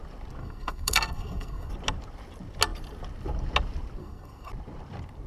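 Wind buffeting the microphone and water moving against a small boat's hull at sea, with about half a dozen sharp clicks and knocks scattered through.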